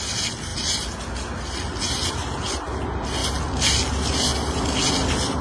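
Footsteps scuffing and crunching on fallen dry leaves, about two steps a second, over a low steady rumble.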